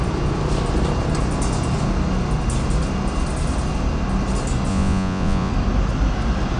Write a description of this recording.
At the tram stop, cold and windy, the wires aboves start moving one against another. PCM-M10 internal microphones.